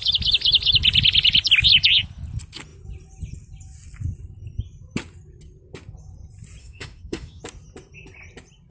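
A bird calling: a rapid run of high chattering notes lasting about two seconds, the loudest sound here. After it come scattered light clicks and taps.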